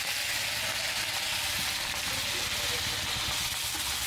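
Shrimp sizzling in hot mustard oil in a karai, freshly dropped in: a loud, steady frying hiss that swells again about three and a half seconds in.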